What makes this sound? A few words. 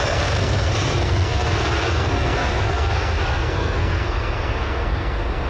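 jet airliner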